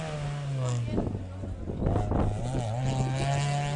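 Volkswagen Golf Mk3 rally car going by at speed. Its engine note drops in steps as it slows and shifts down, with a few short sharp noises around the middle, then rises again and holds as it pulls away.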